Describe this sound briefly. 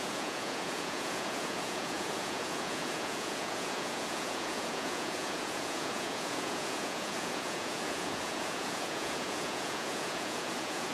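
Rushing river water, a steady noise throughout.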